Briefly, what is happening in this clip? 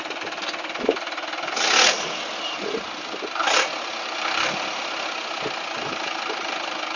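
Swaraj 843 XM tractor's three-cylinder diesel engine running steadily while the tractor is bogged in deep mud.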